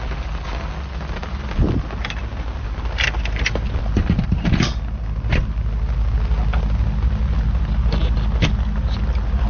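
A low, steady rumble with a handful of scattered clicks and knocks through it.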